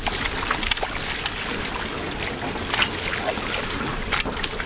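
Wind buffeting the microphone over water washing against a sailboat's hull, with scattered short sharp splashes and knocks from a hooked fish thrashing at the surface beside the boat.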